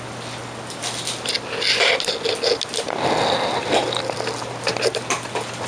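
A dog chewing and crunching on something hard: a run of crisp crunches and clicks that starts about a second in and is loudest around two seconds in.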